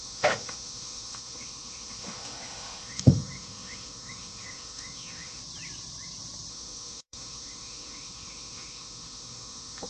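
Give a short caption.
Summer outdoor ambience: a steady high insect drone with many short, quick chirps running through it. A few sharp clicks and knocks, the loudest sounds, come from crawfish being cracked and peeled at the table.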